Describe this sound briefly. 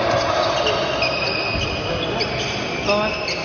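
Fencers' footwork on the piste: shoes stamping and squeaking on the hard floor in short irregular knocks and squeals. A murmur of voices echoes through the large hall.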